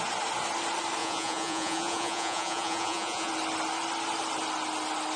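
Nissan drift car's engine held at steady high revs through a slide, its note creeping slightly higher, over a continuous rush of tyre and wind noise.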